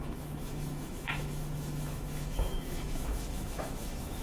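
Whiteboard eraser wiping across a whiteboard: a faint, steady scrubbing, with a few light knocks.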